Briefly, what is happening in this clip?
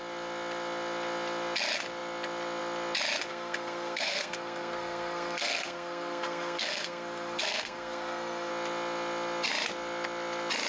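Impact wrench hammering the axle-shaft-to-hub nuts tight, one nut after another.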